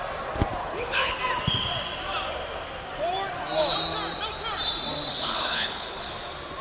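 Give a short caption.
Wrestling shoes squeaking on the mats in short repeated chirps.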